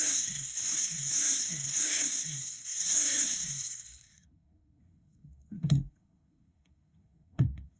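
Tiny electric motor and gears of a 1:43-scale RC car, held in the hand, whining at half throttle. Its pitch rises and falls about five times as the proportional throttle is pulsed, then it cuts off about three and a half seconds in. Two short knocks follow, about five and a half and seven and a half seconds in.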